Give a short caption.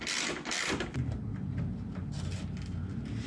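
Socket ratchet turning out the last bolt of a car's front splitter.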